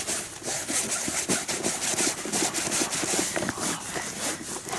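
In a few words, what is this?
groundbait mixing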